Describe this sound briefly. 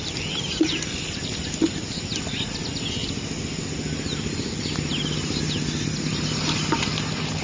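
Rural outdoor ambience: a steady high insect drone and a low hum, faint bird chirps, and about six sharp, isolated clicks or knocks.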